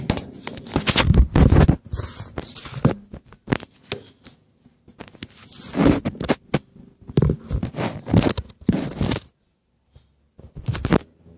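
Scraping and rubbing noises right against the microphone, as from a phone being handled and brushed close to the ground, coming in irregular clusters, then stopping, with one last short burst about a second before the end.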